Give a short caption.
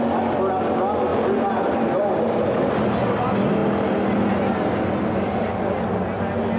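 Slingshot dirt race cars' small engines running at speed as they lap the track, a steady, loud drone of engine noise with pitch wavering as cars pass.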